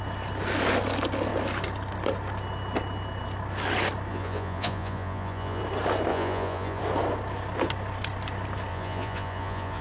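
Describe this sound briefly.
Fire engine idling steadily, with scattered metal clanks, knocks and scrapes from a firefighter working a hydrant's caps and hose couplings with a ratcheting hydrant wrench.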